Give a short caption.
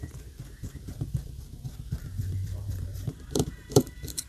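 Small hand tools, a plastic pry tool and metal tweezers, clicking and tapping irregularly against a smartphone's internal brackets and frame, with handling rumble underneath.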